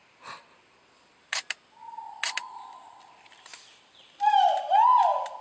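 Great argus calling: a loud two-note call near the end, each note a swooping whistle that dips and rises back up with a long ringing tail. A fainter single note comes about two seconds in. A few sharp clicks fall between them.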